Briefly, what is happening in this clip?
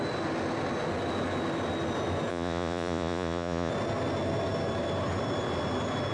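Steady jet-aircraft engine roar with rushing air, overlaid by thin high turbine whines.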